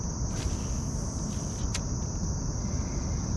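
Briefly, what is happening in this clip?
Steady, unbroken high-pitched chorus of insects chirring, over a low, even background noise.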